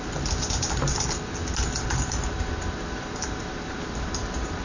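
Typing on a computer keyboard: irregular key clicks, some in quick runs, over a low steady background hum.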